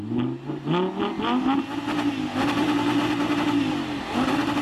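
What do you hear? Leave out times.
Audi R8's 5.2-litre V10 revved while standing still: a series of quick rev blips, each rising and falling back.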